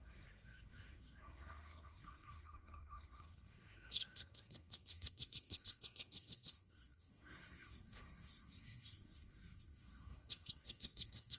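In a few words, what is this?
nuthatch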